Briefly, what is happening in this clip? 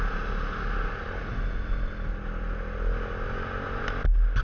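Onboard audio of a KTM Duke 390 lapping a race track: steady wind rush over the bike-mounted camera's microphone, with the single-cylinder engine running and changing pitch underneath.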